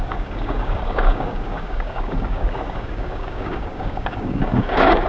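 Water splashing and washing against the hull and deck of an RS600FF sailing dinghy as it gathers way, with scattered light knocks from fittings and rigging. A louder splash comes about four and a half seconds in.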